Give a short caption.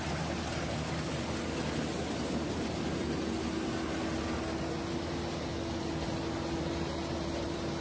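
Rice combine harvester's engine running steadily close by.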